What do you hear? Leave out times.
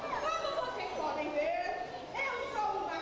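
A crowd of children's voices talking and calling out at once, many high voices overlapping.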